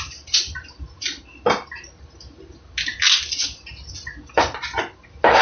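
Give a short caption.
Garlic bulb being broken apart and peeled by hand: irregular dry, papery crackles and rustles of the skins.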